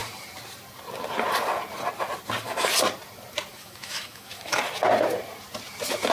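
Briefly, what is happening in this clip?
Unboxing handling noise: cardboard packaging and a small plastic camera being handled, a series of scrapes, rustles and sharp light knocks with short pauses between them.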